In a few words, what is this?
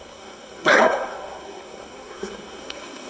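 animal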